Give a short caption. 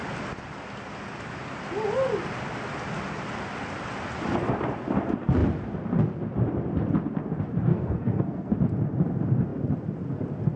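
Heavy rain pouring steadily.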